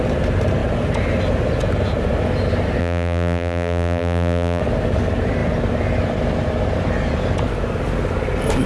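Houseboat engine running steadily, a low drone heard from on board the moving boat. Near the end a brief, loud rush of noise.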